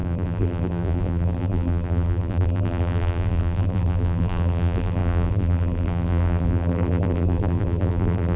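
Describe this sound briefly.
Double-stack intermodal container train rolling past close by: steady rumble and clatter of the well cars' wheels on the rails, with a few brief high-pitched wheel squeals.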